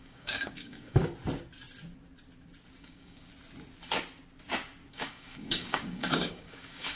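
Clear plastic packaging being handled and pulled open by hand: a series of irregular crinkles and rustles.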